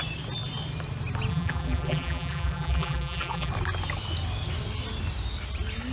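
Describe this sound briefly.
Pekin ducklings peeping, a faint constant chatter of many high chirps.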